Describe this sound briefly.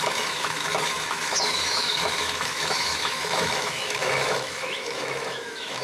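Bicycles riding along a country road, with a steady outdoor hiss, short high chirps and faint light ticks.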